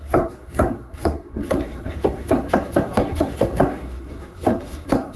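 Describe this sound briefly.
Knife chopping food on a cutting board.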